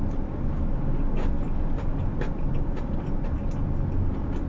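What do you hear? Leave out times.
Chewing a mouthful of sushi close to the microphone: irregular small clicks and smacks of the mouth.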